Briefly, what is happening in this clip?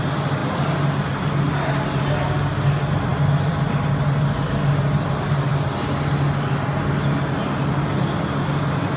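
Steady low mechanical hum.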